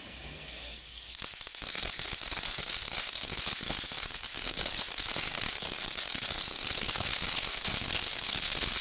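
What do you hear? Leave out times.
Ground fountain firework (TNT Fireworks Eternal Eruption) spraying sparks with a steady hiss.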